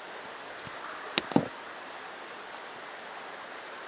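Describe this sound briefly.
Steady rush of a small, shallow creek running over rocks.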